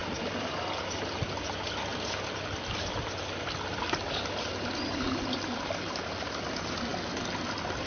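Steady sound of running water, a small stream trickling and pouring.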